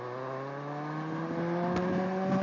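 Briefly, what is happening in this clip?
Kawasaki Z750 inline-four motorcycle engine through an SC-Project short oval exhaust with the baffle removed.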